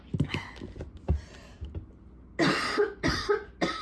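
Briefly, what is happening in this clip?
A woman coughing from being sick: a couple of smaller coughs.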